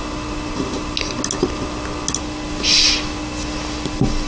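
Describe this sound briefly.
Computer mouse clicking.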